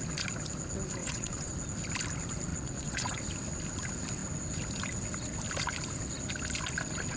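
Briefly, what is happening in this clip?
Shallow muddy water sloshing and splashing as hands pull rice seedlings from a flooded nursery bed and swish the mud off their roots.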